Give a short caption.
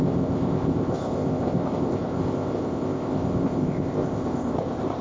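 Trains moving through a station's tracks and points: a steady rumble of wheels with clattering over rail joints and switches and scattered sharp clicks, including a JR Shikoku 2700 series diesel express train rolling slowly in.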